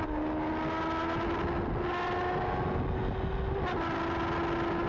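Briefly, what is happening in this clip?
Track-day motorcycle engine recorded onboard at speed, over steady wind noise.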